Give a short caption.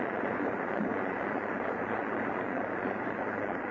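Audience applauding steadily, heard dull and muffled on an old recording.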